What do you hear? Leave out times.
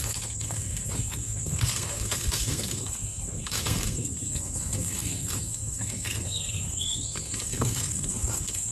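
Elephants browsing in bush: scattered snaps and crackles of twigs and leaves as they pull at branches.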